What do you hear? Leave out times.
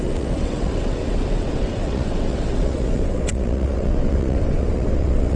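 Steady low rumble of wind buffeting the microphone.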